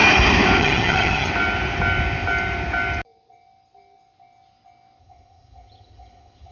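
A Japanese level-crossing bell rings in quick even strikes, about two and a half a second, over the loud rolling noise of a green 103 series electric train passing on the rails. The train noise fades. About three seconds in, everything cuts off suddenly, and only a faint repeating bell tone at the same rhythm remains.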